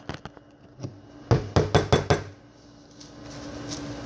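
Handling noise on a kitchen counter: four or five sharp knocks in under a second, hard objects bumped against the countertop, then a faint rising rustle near the end. A faint steady hum sits underneath.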